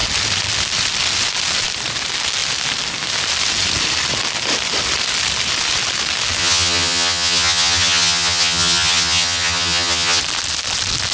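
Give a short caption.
Rain falling steadily on tent fabric: a dense, even hiss of many small drop impacts that swells a little now and then.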